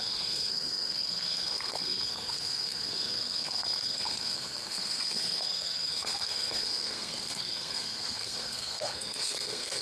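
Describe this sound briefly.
Insects calling.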